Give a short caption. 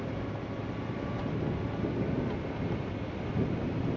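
A vehicle driving on a dirt road.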